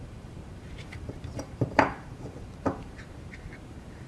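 Small clicks and knocks from desoldering a circuit board with solder wick and a soldering iron, scattered and faint, the loudest about halfway through.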